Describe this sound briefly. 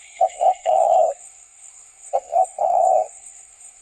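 Spotted dove cooing.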